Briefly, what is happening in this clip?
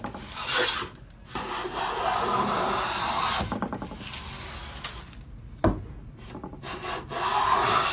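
A hand plane with a freshly sharpened blade shaving a pine board along the grain, cutting thin shavings.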